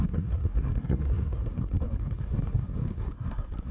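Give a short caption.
Motorcycle on the move, gathering speed, with a steady low rumble of wind and engine on the rider's camera microphone.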